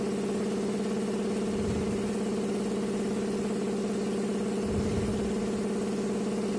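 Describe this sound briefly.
A machine motor or engine running at a steady speed, giving an even, unchanging hum, with a couple of faint low knocks.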